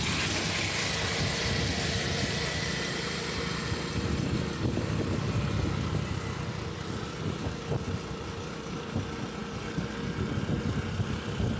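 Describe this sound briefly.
A vehicle driving along a road: its engine running steadily under continuous road noise.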